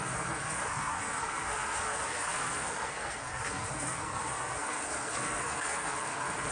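Heavy rain with hail falling: a steady hiss of rain, with a few sharp ticks of hailstones striking. One louder knock comes about five and a half seconds in.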